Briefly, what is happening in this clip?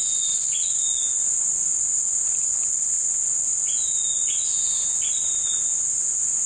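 Insects, such as crickets or cicadas, making a steady high-pitched drone.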